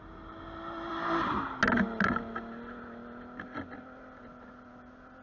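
Rally car at speed on a gravel special stage, its engine growing louder as it approaches, with two loud sharp bangs as it passes, then the engine note dropping slightly and fading away. The sound cuts off suddenly about a second before the end.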